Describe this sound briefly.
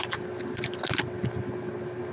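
Trading cards and a booster pack being handled by hand.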